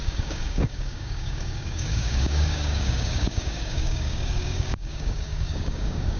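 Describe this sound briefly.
Lada Niva driving on a dirt track, its engine running under a steady rumble of tyres and wind on the microphone.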